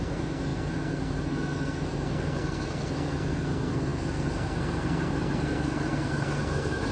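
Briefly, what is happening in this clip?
Alsthom diesel-electric locomotive running steadily at a standstill.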